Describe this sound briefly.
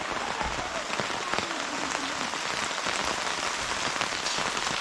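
Heavy rain falling steadily: a dense, even patter of drops.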